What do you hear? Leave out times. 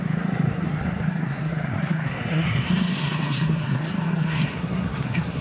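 Steady rush of flowing river water.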